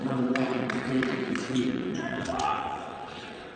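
A basketball bounced on a hardwood court, a handful of short knocks a few tenths of a second apart, under faint voices in the arena.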